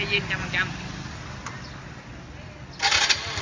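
Honda Wave 100's single-cylinder four-stroke engine idling steadily on an aftermarket Takegawa CDI and ignition coil, with a brief louder burst of noise about two and a half seconds in.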